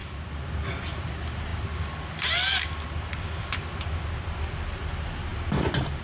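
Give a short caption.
Socket wrench and sockets working on a bolt of a John Deere 410G's thermostat housing bracket.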